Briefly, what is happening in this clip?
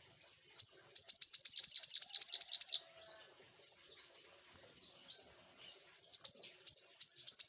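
Male olive-backed sunbird singing.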